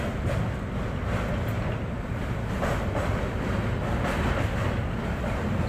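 Train running across a steel truss bridge, heard from on board: a steady rumble of wheels on rails, with the wheels clattering about twice a second.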